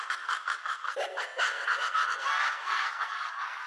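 A ghost woman's high-pitched, rapid cackling laugh, used as a horror laugh effect.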